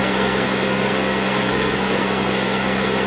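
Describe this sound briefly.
Caterpillar DEM 50 high-reach demolition excavator's Cat C9 diesel engine idling with a steady, unchanging hum.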